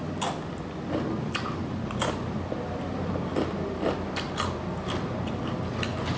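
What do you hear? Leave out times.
A person biting and chewing a nacho tortilla chip topped with beef salsa, close to the microphone: irregular sharp crunches.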